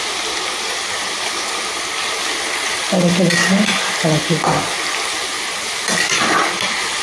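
Jackfruit slices deep-frying in hot oil in a metal wok, a faint steady sizzle, while a metal ladle stirs them. The ladle scrapes and clinks sharply against the pan about halfway through and again near the end.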